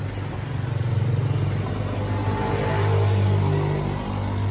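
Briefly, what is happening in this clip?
A motor vehicle engine running close by.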